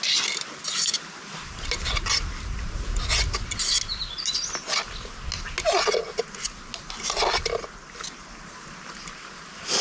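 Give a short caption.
A metal spoon stirring food in a small camp cook pot, scraping and clinking against the pot in irregular strokes.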